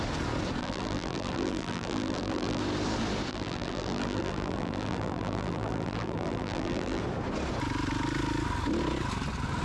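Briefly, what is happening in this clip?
Dirt bike engine running under way as the bike is ridden along a sandy desert trail, its note rising and easing with the throttle.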